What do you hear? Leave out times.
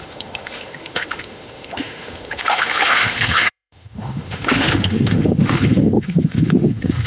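Shallow water splashing and trickling.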